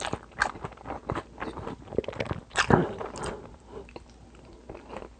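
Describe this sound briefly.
Close-miked eating sounds: chewing a mouthful of spicy cold noodles, with many irregular wet clicks and smacks.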